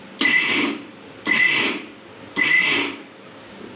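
Mixer grinder pulsed three times, each short burst a high motor whine that starts suddenly and winds down, crumbling moistened wheat flour for puttu in its steel jar.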